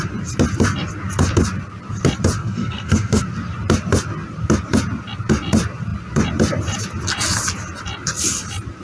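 Punches landing on a handheld strike pad in quick one-two pairs, about nine pairs a little under a second apart, stopping about six and a half seconds in.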